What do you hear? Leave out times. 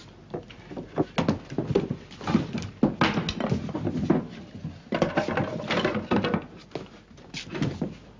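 A hurried, irregular run of wooden knocks, thuds and scrapes as loose floorboards are handled and set back into a plank floor.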